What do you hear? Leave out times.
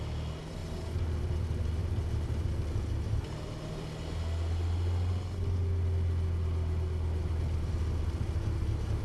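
Honda CB1000R's inline-four engine on the move as the bike slows off the expressway.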